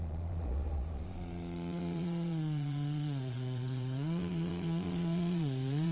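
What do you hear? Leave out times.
John Deere skidder's diesel engine running with a steady low drone.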